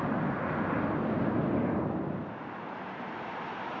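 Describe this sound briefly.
Jet airliner engines on landing approach and touchdown: a loud, continuous rush of jet noise.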